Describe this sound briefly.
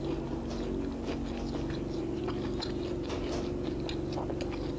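Close-up mouth sounds of a person chewing soft akara (fried bean cakes): irregular wet clicks and smacks, with a steady low hum underneath.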